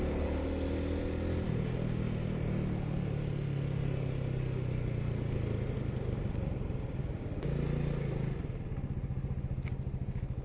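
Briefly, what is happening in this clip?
Yamaha Lagenda 115ZR's two-stroke single-cylinder engine heard from the rider's seat.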